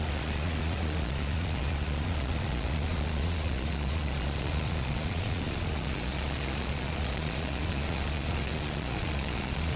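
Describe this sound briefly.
Steady rush of high-pressure water jets from hoses blasting into wet sand, washing it into a slurry, over a steady low machinery hum.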